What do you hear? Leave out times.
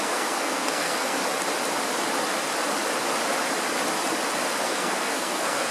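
Mountain stream rushing over a small rocky rapid, a steady, unbroken rush of water.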